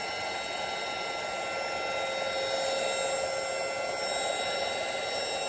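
Airbot Supersonics Aura cordless stick vacuum running, its motor a steady high whine with several fixed tones over a rush of air. It starts abruptly a moment in.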